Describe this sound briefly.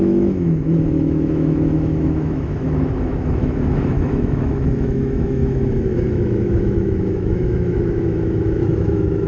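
Honda CRF250 dirt bike's single-cylinder four-stroke engine running while riding. The note holds steady.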